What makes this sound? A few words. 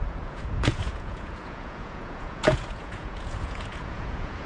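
knocks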